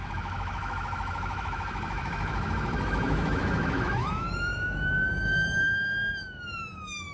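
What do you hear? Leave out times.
Emergency-vehicle siren in the street.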